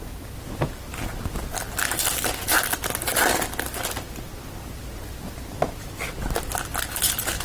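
Plastic and foil trading-card pack wrappers crinkling and tearing as Topps baseball card packs are opened by hand. The wrapper noise comes in bursts, with small clicks from the cards being handled in between.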